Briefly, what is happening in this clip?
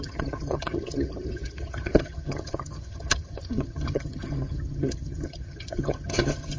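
Underwater sound heard through a diver's camera.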